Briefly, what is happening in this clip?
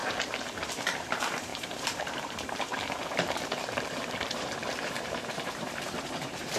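A large pot of afang soup boiling on the stove: steady bubbling with many small pops.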